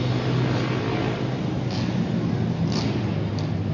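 Several pit bike and dirt bike engines running together, a steady, loud engine drone in a large indoor arena.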